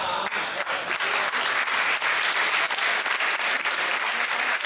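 Audience applauding: a dense, even patter of many hands clapping, building up within the first half second and carrying on steadily.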